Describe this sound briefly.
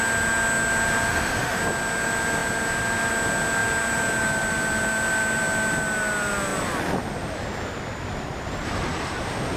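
Penguin FPV plane's electric motor and propeller whining at a steady pitch.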